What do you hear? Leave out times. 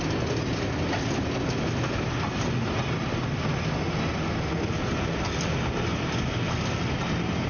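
A train of passenger coaches rolling slowly past, the wheels clicking over rail joints and pointwork, with a diesel locomotive's engine running steadily beneath.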